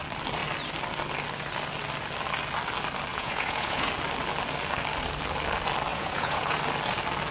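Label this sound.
rain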